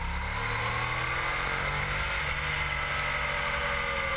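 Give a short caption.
Sport bike engine heard from an onboard camera on the bike, its revs rising and falling repeatedly through gear changes and corners, over a steady low rumble of wind on the microphone.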